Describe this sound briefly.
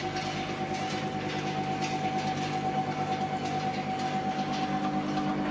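Bouillon cube wrapping machine line running: a steady motor hum with a fast, even clicking from the wrapping mechanism.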